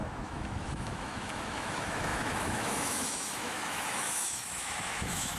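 A car driving past on the road, followed from about halfway through by a rising hiss as a bunch of racing bicycles approaches.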